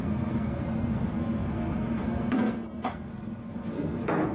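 Two sharp metallic clanks of paint cans being knocked and set down, a little under two seconds apart, the first with a brief ring, over a steady machinery hum.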